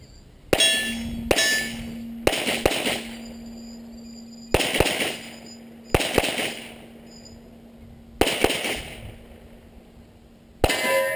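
A handgun fires about ten shots at an uneven pace, twice in quick pairs, during a timed run. Each sharp crack is followed by a metallic ringing, consistent with steel targets being hit.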